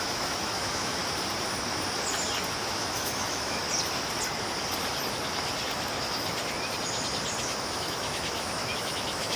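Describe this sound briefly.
Steady, high-pitched drone of insects over an even hiss of steady rain, with a few faint, short bird chirps scattered through it.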